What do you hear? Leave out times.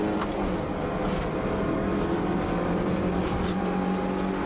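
Fiat Seicento Sporting Abarth rally car's small four-cylinder engine pulling hard on a special stage.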